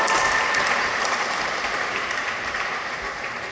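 Audience applause in a large hall, dying away steadily over a few seconds, with a cheer from the crowd ending just at the start.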